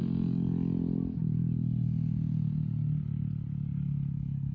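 An engine running steadily, its pitch easing down slightly about one and a half seconds in.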